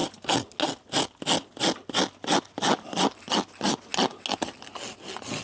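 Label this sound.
hoof rasp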